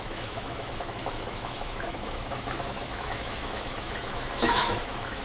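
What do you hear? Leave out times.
Pearl millet vada deep-frying in hot oil in a kadai, a steady sizzle with small crackles.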